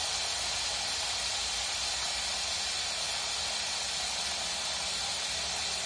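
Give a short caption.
Steam from a Nadi swedana steam cooker hissing steadily as it escapes from outlets along bent metal pipes.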